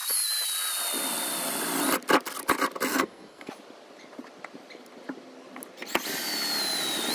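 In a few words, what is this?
cordless drill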